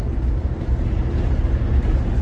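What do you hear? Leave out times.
Alexander Dennis Enviro400 double-decker bus under way, heard from inside.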